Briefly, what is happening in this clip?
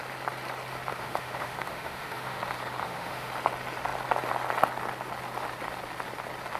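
E-bike tyres rolling over a gravel road: a steady crackle of loose stones with scattered sharper ticks, over a low steady hum.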